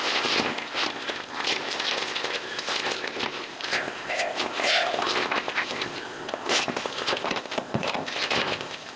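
Rummaging through trash in a dumpster: plastic plant pots, buckets and bags clattering, knocking and rustling as they are handled and shifted, in a steady stream of irregular knocks and clicks.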